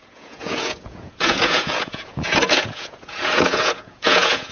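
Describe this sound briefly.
Snow shovel chopping and scraping into a hard, frozen snowbank.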